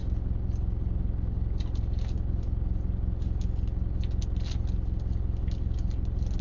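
Truck engine idling with a steady low hum, left running to cool down after high-speed driving. Over it, short wet mouth clicks and a paper wrapper crinkling as melted macaron filling is licked off it.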